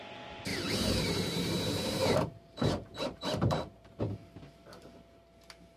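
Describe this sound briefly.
DeWalt 20V cordless drill running.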